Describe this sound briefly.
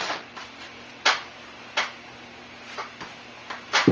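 A deck of playing cards handled on a cloth close-up mat.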